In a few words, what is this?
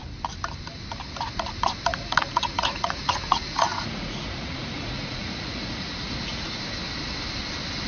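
knocking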